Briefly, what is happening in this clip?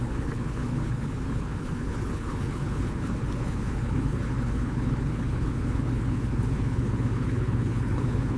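Steady low rumble with a faint hum, like distant traffic or building machinery, running evenly without any distinct events.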